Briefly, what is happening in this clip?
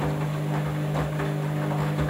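Candy front-loading washing machine turning its drum to tumble the laundry: a steady motor hum with light knocks and patter from the clothes falling inside.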